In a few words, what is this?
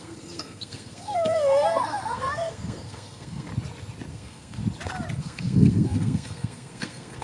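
dog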